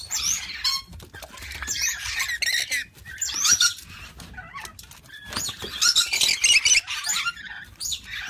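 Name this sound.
lory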